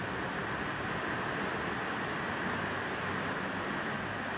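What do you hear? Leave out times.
Heavy rain pouring down steadily, an even, unbroken hiss.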